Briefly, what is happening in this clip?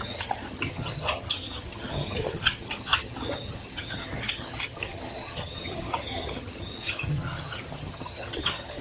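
People chewing and smacking their lips while eating rice, egg and curry by hand: a dense run of short, wet mouth clicks and smacks.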